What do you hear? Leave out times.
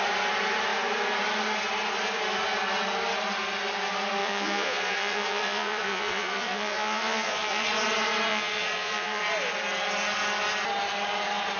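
A pack of 125cc two-stroke single-cylinder Grand Prix racing motorcycles running at high revs, many engines overlapping, their pitches rising and falling through gear changes.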